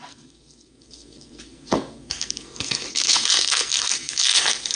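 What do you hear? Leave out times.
Plastic wrapper of a 2018 WWE Women's Division trading-card pack being torn open and crinkled by hand: two short handling clicks.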